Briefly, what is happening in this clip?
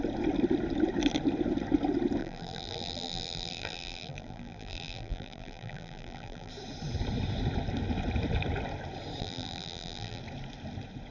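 Scuba diver breathing through a regulator, heard underwater through a camera housing: short hissing inhales alternate with longer, louder bubbling exhales.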